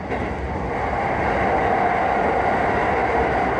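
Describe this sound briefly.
Keiyo Line commuter train running, heard from inside the car: steady rumble and clatter of the wheels on the rails.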